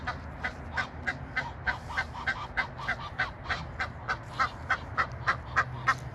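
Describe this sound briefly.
Egyptian geese honking.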